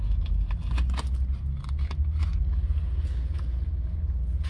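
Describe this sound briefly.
Scratchy scrapes and clicks of a gloved hand rubbing and prodding rusted car underbody metal, over a steady low rumble.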